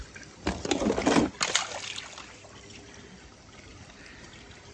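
Water splashing and sloshing in a clear plastic capsule, in a burst about a second in that lasts just over a second, followed by a faint steady hiss.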